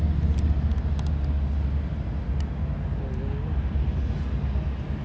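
Diesel engines of CSX freight locomotives running as the train rolls slowly along, a steady low drone that eases off in the second half, with a few faint clicks.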